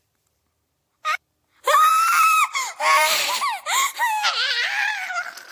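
A boy squealing in a high-pitched, wailing voice and laughing, loud, starting about one and a half seconds in with sliding pitch.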